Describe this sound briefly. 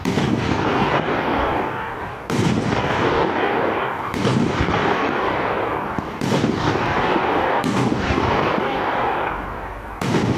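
A consumer firework cake firing shot after shot.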